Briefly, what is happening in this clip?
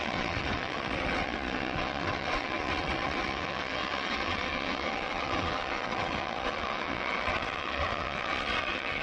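Airliner engines running.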